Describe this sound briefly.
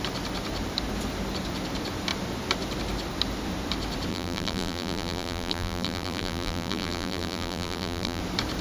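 Light, irregular clicks of fingertips tapping and swiping on an HTC Sensation 4G smartphone's glass touchscreen, over a steady low hum.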